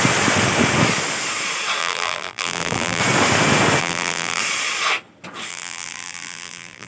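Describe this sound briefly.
Corded electric drill boring through a wooden block, the motor running under load as the bit cuts.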